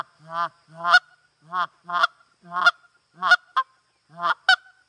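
Canada goose call blown by mouth: a run of short honks and clucks, about two a second, some in quick pairs, each breaking from a low note up to a high one. This is the territorial moaning (bougonnage) combined with clucks, a call meant to slow geese coming in toward the decoys.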